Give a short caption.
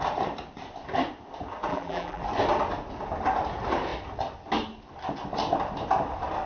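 Manual pallet jack moving a loaded pallet of stacked firewood across a concrete floor: a rolling, scraping sound with many irregular clicks and knocks from the jack and pallet.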